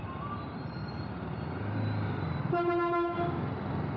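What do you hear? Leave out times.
Steady street-traffic noise around a BMW G 310 R motorcycle's single-cylinder engine riding in city traffic.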